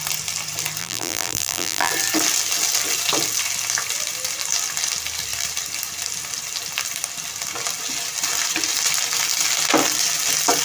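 Sliced onion, cabbage and carrot sizzling in hot oil in a kadhai, stirred with a wooden spatula that scrapes and knocks against the pan now and then. The sound cuts out for a moment near the end.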